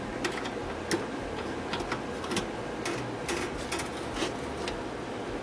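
Thin steel bandsaw blade clicking and tapping irregularly against the blade welder's clamp jaws as it is positioned by hand, over a steady mechanical hum.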